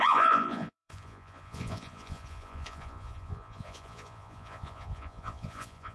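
Small terrier puppies yapping in rapid high-pitched yelps for about a second, then only scattered faint taps over a low hum.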